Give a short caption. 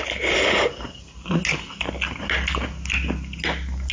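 Close-miked eating of fried instant noodles (Indomie Mi Goreng) with cabbage: a steady run of chewing, crunching and wet mouth clicks.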